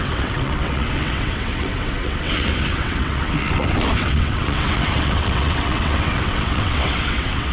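Rummaging in a dumpster through cardboard boxes and bagged trash, with one brief rustle of cardboard and plastic about halfway through. A steady low rumble runs underneath.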